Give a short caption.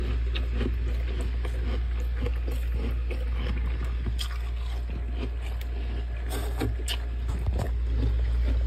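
Spoon scraping and crunching through thick freezer frost: a busy scatter of small crackles.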